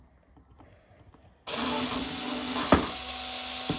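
Aprilla cordless drill's small electric motor starting about one and a half seconds in and running steadily with a whine, a couple of knocks from the bit against the chipboard. The bit spins without boring into the wood.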